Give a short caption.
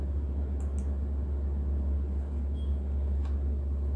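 Steady low background hum, with a few faint short clicks.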